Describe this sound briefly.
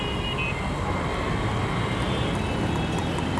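City street traffic: a steady rumble and hiss of passing vehicles.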